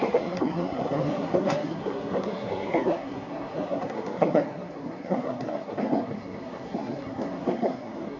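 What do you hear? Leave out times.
Chichibu Railway 1000 series (ex-JNR 101 series) electric train running, heard from the driving cab.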